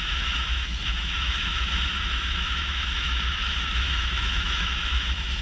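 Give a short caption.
Wind and road noise of a car driving, picked up by a camera mounted on the outside of the vehicle: a steady rushing hiss over a low rumble.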